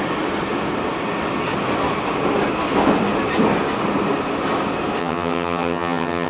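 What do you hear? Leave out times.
Stockholm metro train running, heard from inside the carriage: a steady rumble of wheels on rail under a faint motor whine, with a few scattered knocks and clicks from the track.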